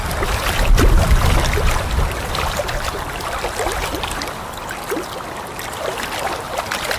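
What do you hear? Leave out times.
Choppy open water lapping and splashing against a concrete seawall, a steady wash of noise.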